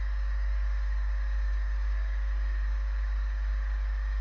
Annoying sound from underwater... I dropped the hydrophone in the river Ems, right in front of a facility that takes water from the river and transports it to the nearby nuclear power station for its cooling system. I wonder what the constant sound does to the fish in the river. At the end of the recording, there are strange distortion sounds. Don't know what it could be.
Niedersachsen, Deutschland